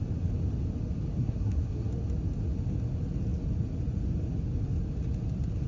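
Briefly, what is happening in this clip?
Airbus A380-800 cabin noise heard from an upper-deck window seat in flight: a steady low rumble of airflow and engines.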